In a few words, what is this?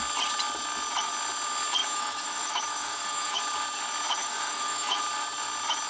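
CNC router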